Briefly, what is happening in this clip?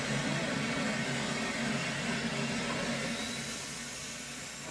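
Standing SE&CR steam locomotives 263 and 592 with steam hissing steadily, under voices of people on the platform.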